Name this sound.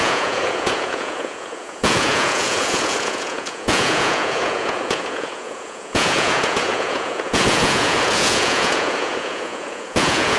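fireworks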